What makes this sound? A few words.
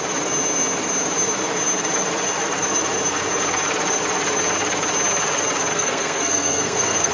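helicopter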